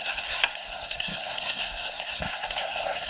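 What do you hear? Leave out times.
Underwater reef ambience: a steady wash of water noise with fine crackling clicks throughout.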